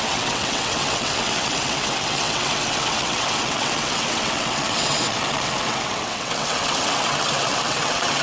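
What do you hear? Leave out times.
Combine harvester engine and threshing gear running steadily while harvesting grain.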